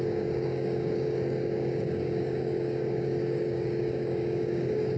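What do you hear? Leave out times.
John Deere S670i combine harvester running steadily in rice, a constant machine hum made of several steady tones.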